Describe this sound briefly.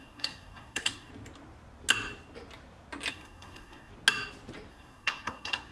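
A wrench and socket working a car wheel's lug nuts loose: scattered metallic clicks and clinks.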